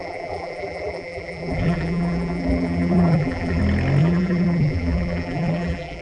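A faint steady hiss with a thin high whine, then, about two seconds in, a car engine comes in, its low note rising and falling, and eases off near the end.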